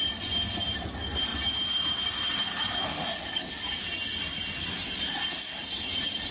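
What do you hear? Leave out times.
Modern street trams running on rails, with high, steady squealing tones from the wheels over a low rumble.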